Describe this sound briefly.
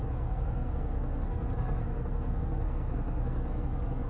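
New Holland backhoe loader's diesel engine idling steadily, heard from inside its cab.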